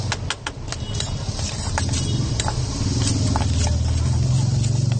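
A metal spoon clinking and scraping against a steel bowl in irregular knocks as macaroni is mixed with masala, over a steady low rumble.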